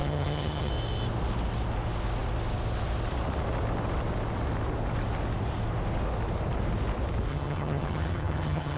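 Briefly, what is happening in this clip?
Motorcycle engine running steadily at cruising speed, with wind buffeting the microphone.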